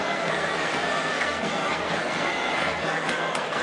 ambience large crowd ext plasa sant celoni amb grallers de fons
people, celoni, fons, sant, de, plasa, ambience, large, amb, grallers, ext, crowd